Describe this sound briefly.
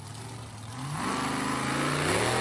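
Monster truck engine running loud and steady.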